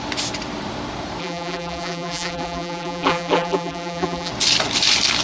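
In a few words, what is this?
spray bottle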